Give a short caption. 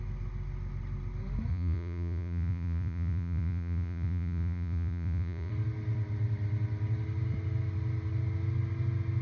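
A John Deere 8235R tractor's diesel engine running under load while pulling a disc harrow, heard from inside the cab.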